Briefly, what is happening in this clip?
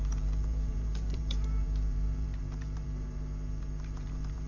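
Steady electrical mains hum with irregular computer keyboard key clicks as a name is typed into a text field.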